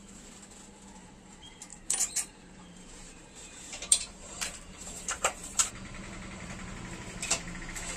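Small metal clicks and taps of moped parts being handled and fitted by hand, here a brake lever, its cable and handlebar fittings. The clicks come one at a time every second or so, with a denser stretch of handling noise about five and a half to seven and a half seconds in, over a faint steady hum.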